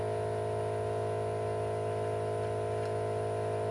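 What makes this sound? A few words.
motor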